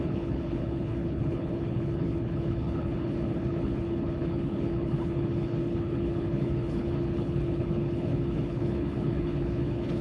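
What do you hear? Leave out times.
Steady cabin hum inside an Airbus A321 parked on the ground, with one constant mid-pitched tone over a low rumble and no change in level, typical of the aircraft's air-conditioning and ground power running before pushback.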